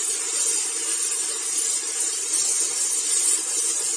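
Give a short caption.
Gravity-feed spray gun spraying paint with compressed air: a steady high hiss that swells and eases as the trigger is worked, over a steady low hum.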